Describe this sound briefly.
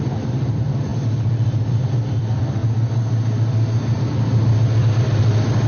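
Diesel locomotive hauling a goods train slowly past.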